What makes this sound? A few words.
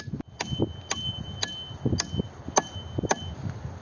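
axe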